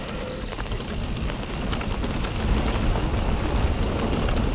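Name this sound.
wind noise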